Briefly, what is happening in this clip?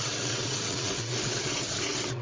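Jet wood lathe running with a steady low motor hum while a carbide chisel cuts into the spinning log blank. The cutting is a loud rasping hiss that breaks off and resumes many times as the tool meets and leaves the wood.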